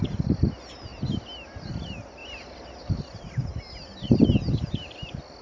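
Lions growling and snarling in several short, low bouts as a lioness and a male tussle, the loudest bout near the end. Small birds twitter with quick high chirps throughout.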